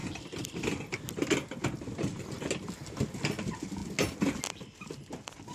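Footsteps of several people walking on a boardwalk's decking, irregular knocks a couple of times a second, with rustling.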